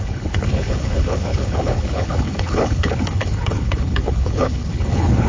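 Wooden spoon stirring fried shallots, curry leaves and cashews in a clay pot, giving scattered clicks and scrapes against the pot that come thickest in the second half. A steady low rumble runs underneath and grows louder near the end.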